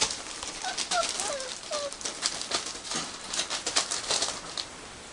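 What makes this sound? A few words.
puppies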